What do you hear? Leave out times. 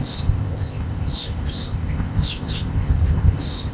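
Small birds chirping faintly.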